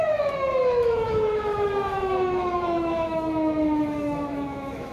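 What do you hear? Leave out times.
Emergency vehicle siren winding down.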